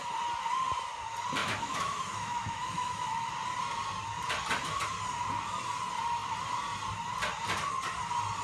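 Small electric motors of racing slot cars whining steadily on a plastic track, the pitch wavering slightly, with a sharp click about every three seconds.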